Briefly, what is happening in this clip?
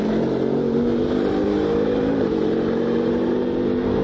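Twin-turbo V8 of the Toyota/Lexus GR GT3 race car running hard on track, its engine note climbing and stepping with gear changes and sweeping down as it slows.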